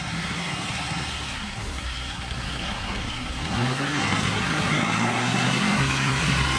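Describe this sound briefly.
Land Rover Defender's engine running low.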